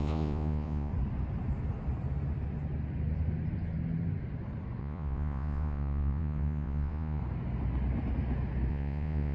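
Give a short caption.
Steady low rumble of motor-vehicle engines and road traffic.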